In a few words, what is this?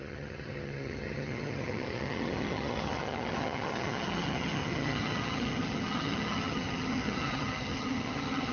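train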